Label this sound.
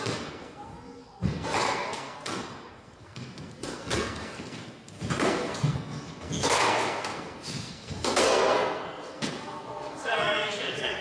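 squash ball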